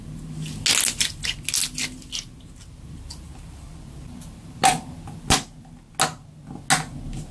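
Clear slime being worked by hand, popping: a quick cluster of sharp pops and clicks about half a second in, then four single sharp pops about two-thirds of a second apart.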